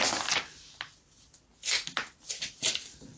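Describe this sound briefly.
Glossy magazine pages rustling as they are turned and smoothed flat by hand, in several short rustles.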